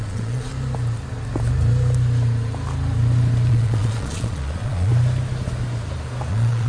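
A car engine running with a steady low rumble, its loudness swelling and easing every second or two without any change in pitch.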